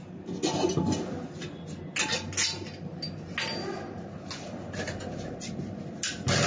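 Scattered knocks and clanks of hard workshop equipment being handled while gear oil and a hand pump are readied for a manual transmission refill. About five sharp knocks, the loudest near the end, over a steady low hum.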